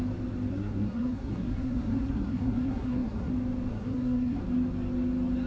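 Supercar engines idling together, a steady low drone with a strong even hum.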